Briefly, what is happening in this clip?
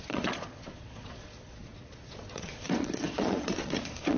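Handling noises as a new timing belt is worked by gloved hands around the pulleys of a Volvo five-cylinder engine.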